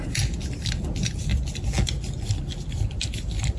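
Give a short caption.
Small screwdriver turning a tiny screw into the base of a die-cast model pickup.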